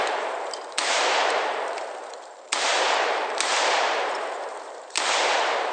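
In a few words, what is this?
revolver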